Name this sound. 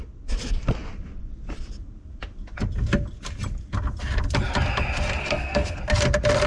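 garbage disposal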